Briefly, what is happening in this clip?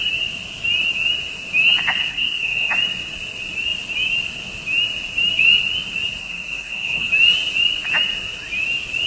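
A night chorus of many calling frogs: short high, rising peeps that overlap in an unbroken stream, with a few sharper clicks here and there.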